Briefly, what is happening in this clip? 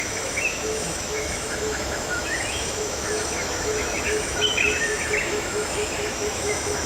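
Forest ambience: a steady high-pitched insect drone with a regular pulsing chirr over it, and scattered short bird chirps.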